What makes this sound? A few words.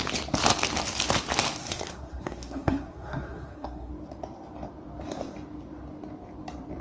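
plastic wrap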